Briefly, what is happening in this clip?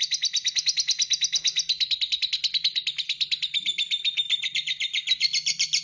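Fischer's lovebird giving its long 'ngekek' chatter.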